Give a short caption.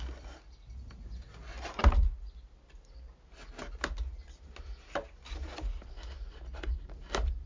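A small knife paring off the sharp points of a wooden trug's boards at the rim: a run of short, irregular slicing cuts and scrapes in wood.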